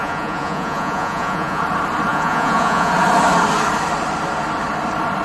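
Semi truck's diesel engine idling steadily at about 600 rpm, heard from inside the cab. The engine had been running hot and is suspected of leaking coolant; it has just had its coolant topped up.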